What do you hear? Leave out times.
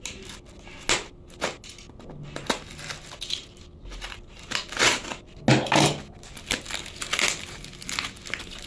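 Taped brown-wrapped parcel being cut open with a box cutter and pulled apart by hand: irregular crinkling and tearing of the wrapping and packing tape.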